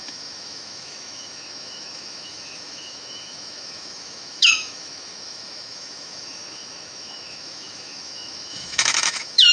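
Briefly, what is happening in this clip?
Forest ambience with a steady high insect drone.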